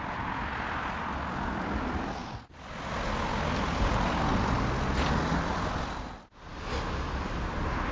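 Street noise with road traffic going by, a steady rumbling hiss that breaks off sharply twice, about two and a half and six and a half seconds in.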